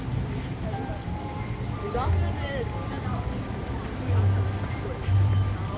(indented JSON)
{
  "title": "榕堤, Tamsui Dist., New Taipei City - Sitting next to the river bank",
  "date": "2015-08-24 17:06:00",
  "description": "Sitting next to the river bank, Sound wave, The sound of the river, Footsteps\nZoom H2n MS+XY",
  "latitude": "25.17",
  "longitude": "121.44",
  "altitude": "7",
  "timezone": "Asia/Taipei"
}